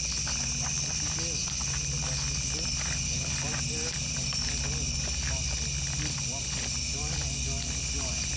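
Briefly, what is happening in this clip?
Crickets calling at night in a steady chorus, a continuous high trill at two pitches, with scattered clicks of footsteps close by and a low steady rumble beneath.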